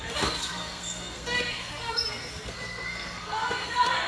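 Children's voices calling out and chattering across a trampoline park, over a steady background hum, with a sharp thump about half a second in from someone landing on a trampoline.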